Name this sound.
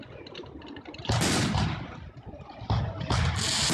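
fireworks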